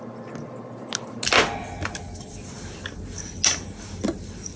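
Small nail-art bottles and tools being handled on a hard work table: a few sharp clicks and knocks, the loudest about one and a half seconds in with a brief ring, another near the middle and a faint one soon after.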